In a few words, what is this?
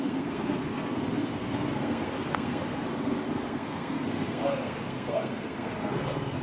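voices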